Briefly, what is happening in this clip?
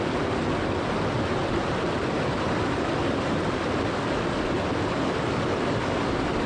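Shallow mountain river rushing steadily over boulders in small rapids.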